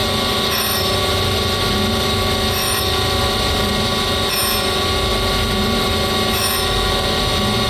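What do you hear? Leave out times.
Brown & Sharpe Micromaster 618 surface grinder running: a steady hum of its 2 HP motor and hydraulics.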